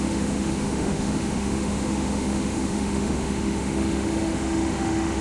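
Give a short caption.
Engine of a passenger lake boat running steadily under way: a constant drone with an evenly pulsing hum.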